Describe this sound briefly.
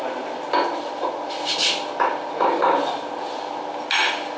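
Small metal tools clinking and scraping against a brass concealed shower valve in the wall: scattered sharp clicks and taps.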